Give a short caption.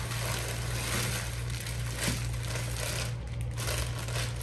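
Packaging rustling and crinkling as a sneaker box is unpacked by hand.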